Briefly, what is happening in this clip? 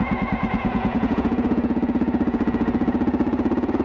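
Motorcycle engine running close by with a fast, even pulse.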